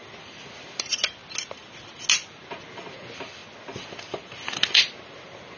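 Victorinox Bundeswehr pocket knife being handled and folded: small clicks of the tools, then two sharp metallic snaps as its blades shut against the backspring, one a little over two seconds in and one near the end.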